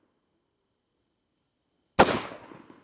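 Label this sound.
rifle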